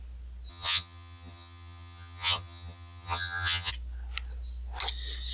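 Computer keyboard keystrokes and mouse clicks as a spreadsheet formula is entered: about eight sharp, irregularly spaced clicks, with a brief soft hiss near the end.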